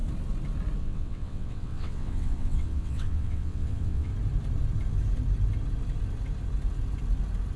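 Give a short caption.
A 1999 Ford F-350's 7.3 L Powerstroke V8 turbodiesel running as the truck drives, heard from inside the cab, with a steady low rumble of engine and road. A few faint clicks come through along the way.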